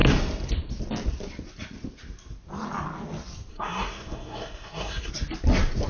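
Portuguese Water Dog puppy growling and grumbling in play, the happy excited noises of a puppy with the zoomies, not aggression. Thumps as she jumps on and off the couch, the loudest about a quarter second in and more near the end, heard through a home security camera's microphone.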